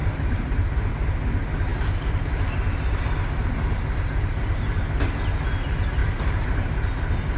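Class 73 electro-diesel locomotive's diesel engine idling with a steady low hum, with a few faint clicks about four and a half seconds in and near the end as the brake van rolls on the next track.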